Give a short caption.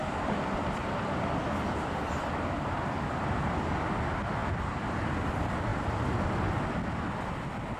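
Steady rumble of mixed vehicle and traffic noise.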